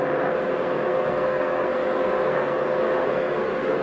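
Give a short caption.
Steady background hum with a constant mid-pitched tone over an even hiss, like a room appliance running.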